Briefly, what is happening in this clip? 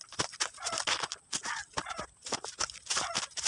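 Soil being shovelled over the burning opening of an earth-covered charcoal mound: rapid, irregular scraping and crunching of the tool in dirt, with crackling from the fire, as the kiln is sealed to smother the flame.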